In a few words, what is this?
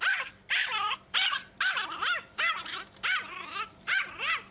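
dog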